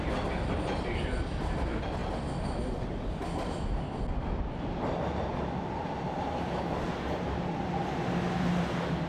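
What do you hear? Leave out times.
Subway train running through a station: a steady, loud rumble of wheels on the track.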